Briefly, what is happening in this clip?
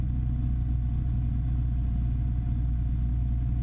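Piper Warrior III's four-cylinder Lycoming engine and propeller running steadily, a constant low drone.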